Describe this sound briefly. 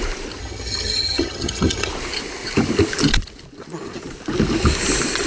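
Knocks, rustles and clatter of a caught fish being lifted aboard a small open fishing boat by hand.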